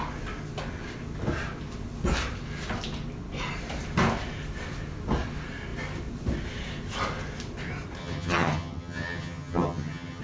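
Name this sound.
body thuds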